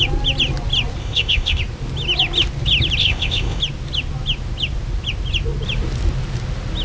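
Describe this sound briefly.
A brood of ducklings peeping continuously.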